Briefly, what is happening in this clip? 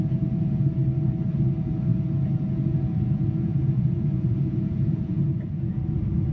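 Steady cabin noise of a Boeing 777-300ER descending: a low rumble of airflow and GE90 engines.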